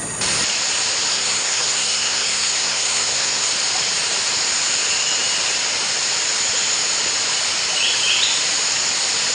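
Steady, high-pitched drone of forest insects over a constant hiss, with a short faint chirp about seven and a half seconds in.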